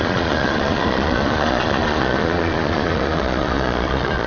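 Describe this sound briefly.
Freight cars of a manifest train rolling past: a steady, loud rumble and rattle of steel wheels on the rails.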